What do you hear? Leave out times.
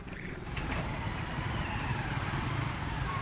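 Engine of a canvas-topped cargo truck idling, a steady low rumble, with faint voices in the street.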